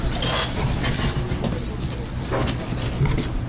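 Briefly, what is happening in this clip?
Cardboard box flaps and a packing-foam sheet being handled and pulled open: irregular rustling and scraping with soft knocks.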